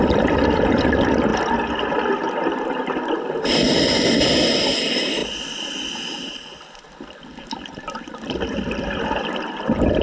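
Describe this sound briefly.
Open-circuit scuba regulator breathing underwater.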